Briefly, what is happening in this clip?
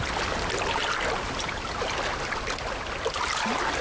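A wooden canoe paddle stroking through river water.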